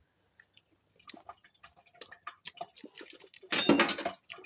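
A metal spoon clinks and taps against a stainless steel mixing bowl of tomato sauce in scattered small clicks. About four seconds in there is a short, loud slurp as the sauce is tasted off the spoon.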